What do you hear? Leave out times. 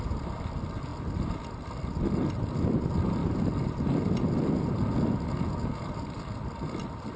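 Wind buffeting the microphone of a handlebar-mounted GoPro on a moving bicycle.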